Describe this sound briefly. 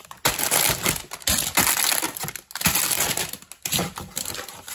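Plastic bags crinkling and rustling as a hand sorts through bagged model-kit runners in a cardboard box, in irregular bursts with short pauses.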